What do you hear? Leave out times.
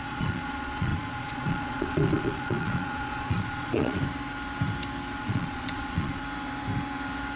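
Small plastic parts of an opened 3D printing pen clicking and rattling as the casing and gearbox are handled and worked with a screwdriver.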